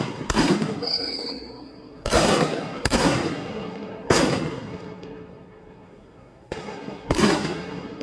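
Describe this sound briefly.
A run of firecrackers going off.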